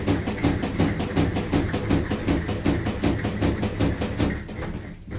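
Panasonic NA-F65G7 top-loading washing machine running with a rhythmic knocking, about four knocks a second over a steady low hum, stopping about four and a half seconds in: the machine's fault noise.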